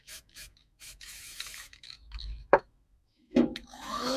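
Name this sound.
heat gun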